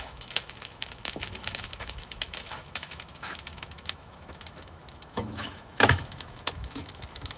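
Burning charcoal crackling and popping in a wire-mesh charcoal basket as it is lowered into a steel barrel smoker. About five and five and a half seconds in, two louder metallic clanks as the basket meets the drum.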